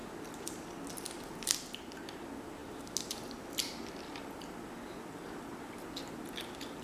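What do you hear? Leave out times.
Close-up eating sounds of a person eating sauce-coated boiled shrimp with her fingers: scattered sharp wet clicks and smacks of chewing, handling and dipping the shrimp in sauce.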